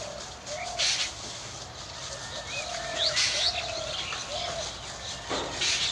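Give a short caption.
Mixed birds calling at dawn.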